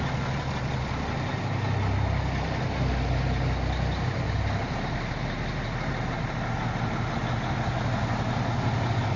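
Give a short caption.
Heavy diesel truck engine running steadily with a low, even drone.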